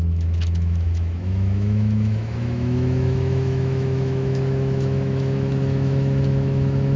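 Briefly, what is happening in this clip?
Small motorboat's engine idling steadily.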